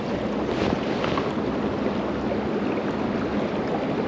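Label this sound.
river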